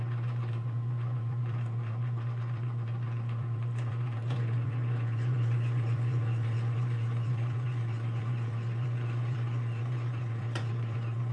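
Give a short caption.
Metal lathe running steadily under power feed while single-point cutting internal threads, the motor and gears giving a steady hum.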